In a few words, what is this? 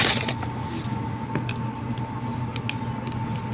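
plastic packaging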